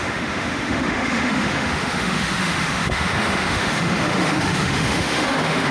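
Airbus A320 airliner's twin jet engines rumbling on landing approach, growing gradually louder as it comes in low overhead, with strong wind gusting on the microphone.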